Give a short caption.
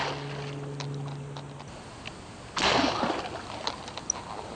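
Bowfishing compound bow shots.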